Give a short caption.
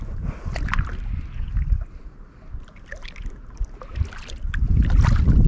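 Packraft being paddled on a lake.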